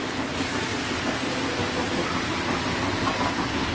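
O-gauge three-rail model train running past close by: a steady rumble of its wheels on the metal track.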